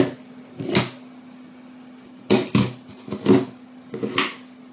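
Sony mirrorless camera's battery compartment door and battery being handled, giving about six short plastic clicks and snaps spread over a few seconds, some in quick pairs.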